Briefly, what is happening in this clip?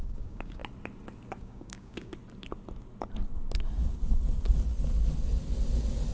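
A makeup brush rubbed and swept across a microphone at close range, giving a loud rumbling scrub with scattered small clicks.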